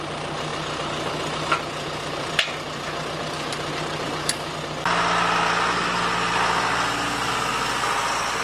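A John Deere utility tractor's diesel engine running steadily at idle, with a few light clicks. About four and a half seconds in it becomes louder as the tractor is under way pulling a disc harrow.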